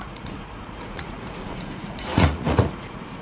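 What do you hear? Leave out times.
Screwdriver turning out the float-bowl screws of a small TK carburettor: faint metal clicks and scraping.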